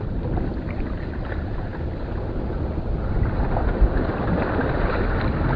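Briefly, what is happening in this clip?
Wind buffeting the microphone over water lapping against shore rocks.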